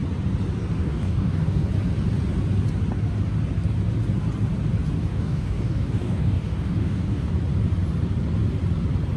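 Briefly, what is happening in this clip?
Steady city street traffic noise, a continuous low hum of engines and tyres without breaks or standout events.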